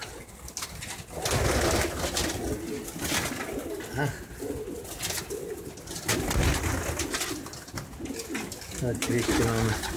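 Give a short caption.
Homing pigeons cooing in a loft, a low, wavering call repeated throughout.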